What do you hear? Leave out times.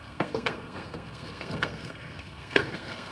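Metal baking tray knocking and scraping as it is slid onto the rack of a countertop electric oven: a scattering of light clanks and clicks.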